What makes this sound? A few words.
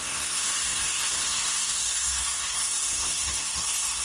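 circular saw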